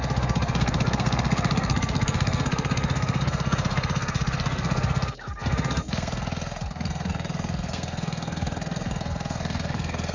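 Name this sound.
boat engine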